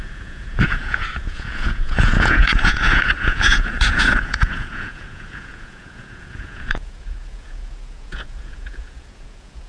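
Handling noise from a GoPro Hero3 being carried and repositioned: rubbing and knocks, loudest in the first half, with one sharp click about six and a half seconds in. Then it turns quieter.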